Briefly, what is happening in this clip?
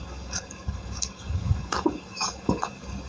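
Close-miked eating sounds: a person chewing a mouthful of rice, fried chicken and raw green vegetables, with scattered sharp wet mouth clicks and smacks.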